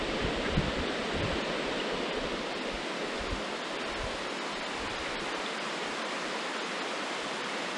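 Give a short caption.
Shallow river water running over a stony bed, a steady rushing.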